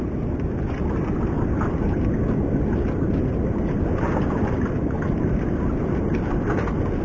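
Steady wind rumble on the microphone over open sea, with a few faint handling knocks and no clear engine tone.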